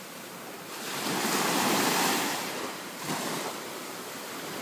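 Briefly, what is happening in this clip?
Small ocean waves washing ashore.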